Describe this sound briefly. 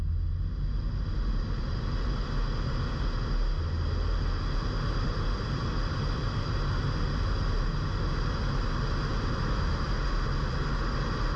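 Ford Fiesta 1.5 TDCi four-cylinder turbodiesel car driving at speed.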